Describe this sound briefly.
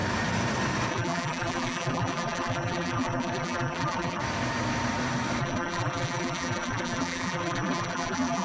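Jagenberg Diana folder-gluer running: a steady, dense mechanical noise from its belts and rollers, with a few steady hum tones underneath.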